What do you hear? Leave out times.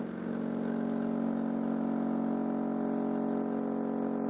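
Crossfire C3 12-inch subwoofer in a sealed box, driven by an amplifier with a steady low test tone.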